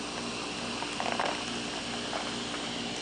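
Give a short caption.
Soda fizzing over ice in glasses of Shirley Temple.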